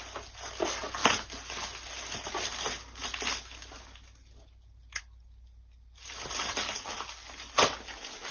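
Plastic bubble mailer and its bubble-wrap lining crinkling and rustling as a plastic-wrapped calendar is pulled out of it. The rustling comes in two spells with a quiet lull about halfway that holds one sharp click.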